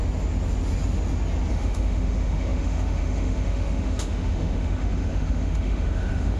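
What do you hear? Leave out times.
A large engine running steadily with a constant low drone.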